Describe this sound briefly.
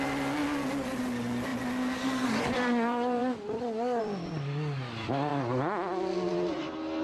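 Peugeot 306 Maxi rally car's naturally aspirated two-litre four-cylinder engine revving hard, its pitch climbing and dropping again and again through gear changes and lifts.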